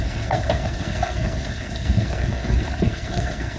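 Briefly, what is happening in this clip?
Meat stew bubbling in an aluminium pot over an open wood fire, under a low steady rumble, while a metal spoon stirs it.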